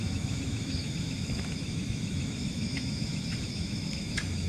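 Steady night chorus of crickets and other insects, several high-pitched trills layered together, over a low rumble.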